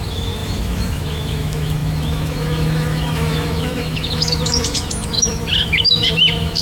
Soundscapes > Nature
250418 10h44 flying bugs West of Gergueil
Subject : At the edge between forest and field, there was a bush with a fair bit of bug activity. Date YMD : 2025 04 18 12H Location : Gergueil France. Hardware : Tascam FR-AV2, Rode NT5 ORTF Weather : Half clear half cloudy. Processing : Trimmed and Normalized in Audacity. Probably some fade in/out.
countryside, rural, Tascam, FR-AV2, cote-dor, country-side, field, bugs, ORTF, france